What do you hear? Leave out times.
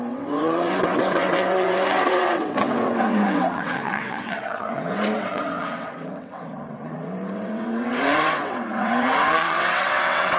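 BMW E36 drift car engine revving up and down again and again through a drift, with tyres squealing and skidding.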